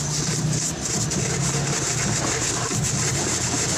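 Scouring pad scrubbing the grimy bottom of a frying pan, a steady back-and-forth rasping rub as dirt loosened by a foaming bubble cleaner comes off.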